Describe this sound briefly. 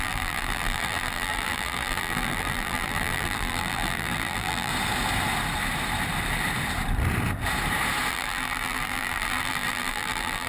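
Steady rush of wind over a helmet-mounted camera, with the hum of a downhill mountain bike's tyres rolling fast on asphalt.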